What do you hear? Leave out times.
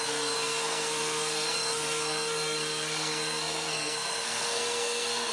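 Bagless upright vacuum cleaner switched on.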